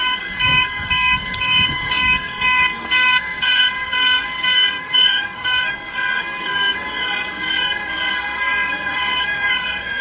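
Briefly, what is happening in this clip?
Level crossing warning bells ringing steadily in a repeating pattern while the boom gates are down.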